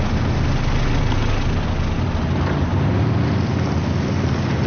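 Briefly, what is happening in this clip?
Electric motor and geared drivetrain of a radio-controlled scale crawler truck whirring steadily as it crawls over rough dirt.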